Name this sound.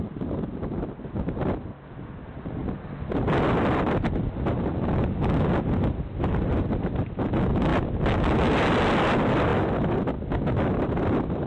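wind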